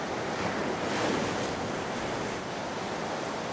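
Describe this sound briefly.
Ocean surf.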